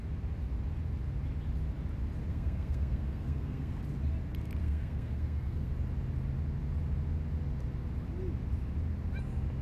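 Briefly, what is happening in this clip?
Outdoor ambience at a cricket ground.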